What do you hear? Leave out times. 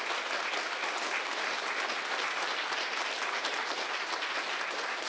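A small group of people clapping their hands in steady, lively applause.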